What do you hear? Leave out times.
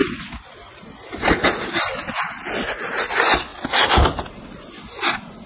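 Paper bags and cotton mesh produce bags rustling and crinkling as fruit is packed into them, with a few knocks.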